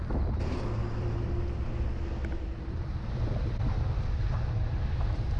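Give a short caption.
Wind rushing over the microphone of a camera on a moving flatbed pickup, over the steady low rumble of the truck and the round baler it is towing.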